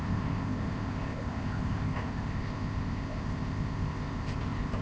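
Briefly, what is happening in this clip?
Class 170 Turbostar diesel multiple unit standing at a platform with its engines idling, a steady low hum.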